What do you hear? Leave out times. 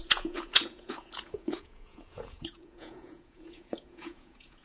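Close-miked eating sounds: a person slurping noodles and broth of spicy beef soup and chewing, with many wet mouth clicks.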